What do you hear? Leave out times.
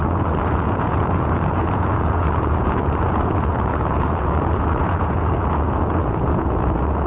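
Motorcycle running at a steady cruising speed, with wind rushing over the microphone.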